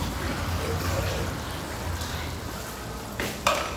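Shredded cabbage and carrots sizzling softly in a pot on the stove, with a couple of brief louder sounds near the end.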